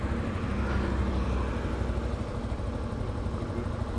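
Yamaha XTZ 250 Ténéré's single-cylinder engine running steadily at an even, low engine speed, with no revving.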